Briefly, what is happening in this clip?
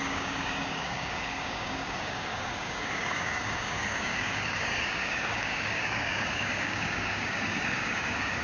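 Hose-end mist nozzle hissing steadily as it sprays a fine fog of liquid fertilizer over plant trays.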